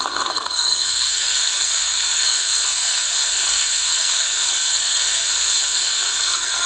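Many morenada matracas (hand-spun ratchet rattles) whirled together by the dancers, a steady continuous clatter.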